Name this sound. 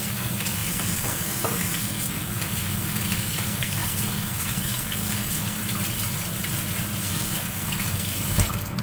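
water tap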